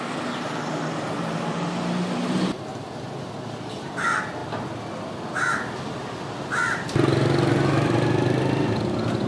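A crow cawing three times, about a second and a half apart, over the steady hum of street traffic and engines.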